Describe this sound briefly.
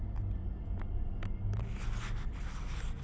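Off-road vehicle driving slowly over a rough trail: a low engine rumble with scattered clicks and knocks from the body and suspension.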